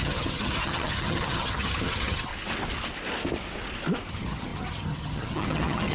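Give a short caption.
Hardtail mountain bike riding fast down a slick, muddy trail: a continuous rush of tyres on wet dirt and wind on the microphone, with many quick rattles and knocks from the bike over bumps.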